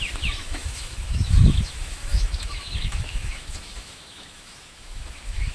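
Wind buffeting the microphone in gusts, loudest about one and a half seconds in. Over it, birds chirp in short, quick falling notes through the first three seconds or so.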